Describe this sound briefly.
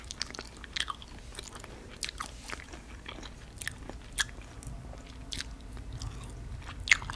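Close-miked chewing of sour gummy worms: soft mouth sounds with many small, sharp clicks scattered throughout as the candy is bitten and chewed.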